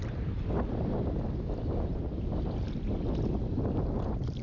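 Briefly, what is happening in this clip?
Wind buffeting the microphone of a GoPro held at the water's surface, a steady loud rumble, with small waves lapping and splashing against the camera now and then.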